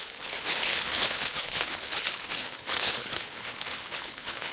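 Clear plastic bag crinkling and rustling as it is handled around a sneaker, with irregular crackles.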